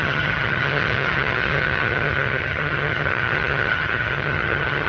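Boeing 747 jet engines running as the airliner rolls along the runway: a steady broad rush with one high, even whine.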